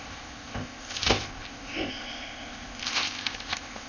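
A man sniffing shisha tobacco up close: several short sniffs, the strongest about a second in and a quick run of them near the end.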